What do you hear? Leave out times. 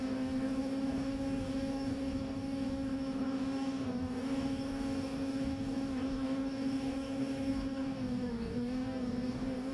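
3DR Iris+ quadcopter's electric motors and propellers humming steadily in flight, heard close up from the camera on the drone.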